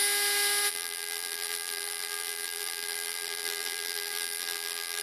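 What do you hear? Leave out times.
Dremel rotary tool with a cut-off wheel running at a steady high whine while cutting through an aluminium tab.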